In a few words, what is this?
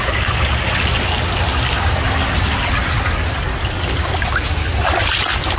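wading water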